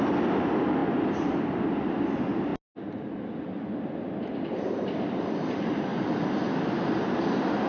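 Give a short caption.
New York City subway train running through the station, a loud steady rumble and rattle of steel wheels on rail.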